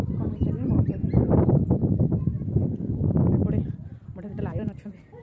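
Indistinct talking, muffled under loud, rough low rumbling noise on the microphone, which fades about three and a half seconds in.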